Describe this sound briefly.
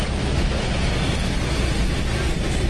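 Loud, steady rumble of riding a motor scooter through town traffic: the scooter's engine, road noise and wind on the microphone blended together.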